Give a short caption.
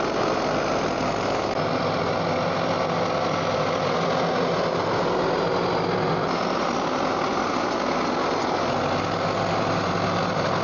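1976 John Deere 450-C crawler bulldozer's diesel engine running steadily under load as the dozer pushes dirt and rock along a gravel road. The engine note shifts abruptly a few times.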